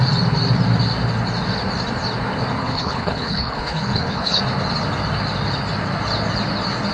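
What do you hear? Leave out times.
A flock of finches twittering and chirping continuously, many birds calling at once.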